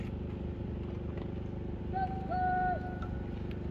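Distant shouted drill reports from cadets across a parade field: a short call and then a longer, drawn-out one, each held on a single pitch, about two seconds in.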